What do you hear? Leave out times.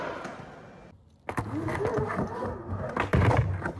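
Skateboard wheels rolling on concrete, with sharp clacks and knocks of the board striking the ground during tricks.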